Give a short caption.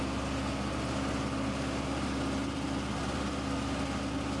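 The asphalt paver's Cummins four-cylinder turbo diesel runs steadily.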